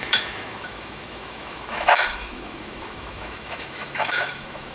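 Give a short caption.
Metal clicks of an AR-15's A2-style front sight post as its spring detent is pressed with a bullet tip and the post is turned.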